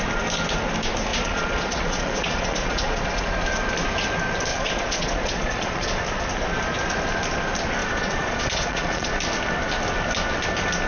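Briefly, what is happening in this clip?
Steady rain falling, with frequent sharp ticks of drops striking close by.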